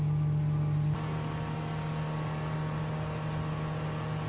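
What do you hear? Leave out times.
Volvo Penta four-cylinder inboard/outboard engine of a 20-foot Bayliner running steadily at high cruising speed, around 25 mph, over a constant rushing hiss.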